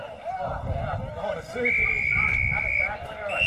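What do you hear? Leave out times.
Umpire's whistle.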